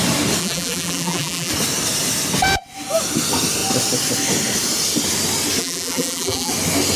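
Steady loud hiss of escaping steam from a Hunslet 0-4-0 quarry saddle tank locomotive, cut off briefly about two and a half seconds in, then carrying on.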